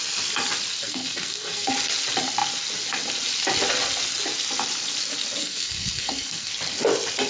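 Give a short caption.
Pork rib pieces sizzling steadily as they fry in oil and their own juices in a skillet, while a metal spoon stirs them and scrapes and clinks against the pan.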